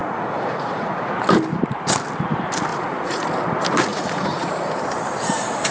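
Steady outdoor background noise with a few sharp knocks and clicks. The loudest comes about one and a half seconds in and a second one near four seconds in.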